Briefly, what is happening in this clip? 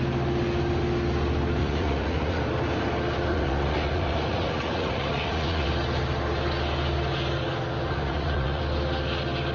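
EMD 12-710G3C-EC diesel prime mover of an F59PHI locomotive powering up.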